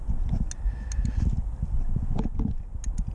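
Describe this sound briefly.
Hand tools being worked onto an oil pressure sensor: irregular light metallic clicks and knocks from a socket, extension and ratchet, over rumbling handling noise on the microphone.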